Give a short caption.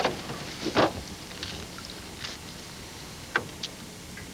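Hands working at a muskrat trap in wet marsh grass: scattered rustles, light knocks and short splashy scrapes.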